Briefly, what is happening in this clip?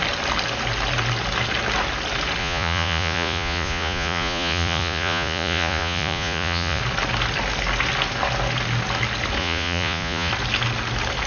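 Croaker fish pieces frying in a pan of oil: a steady bubbling sizzle. The cook puts the vigorous bubbling down to ice still on the thawed fish.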